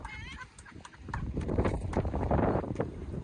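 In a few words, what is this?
wind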